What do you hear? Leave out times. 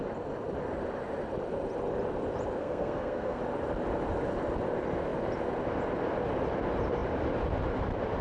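Motorcycle riding at steady speed, heard from on the bike.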